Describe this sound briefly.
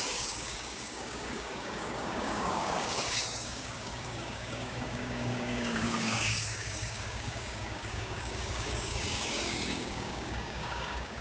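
Asphalt paver and dump truck engines running steadily while paving a road.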